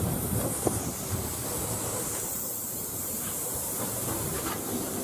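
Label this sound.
roller coaster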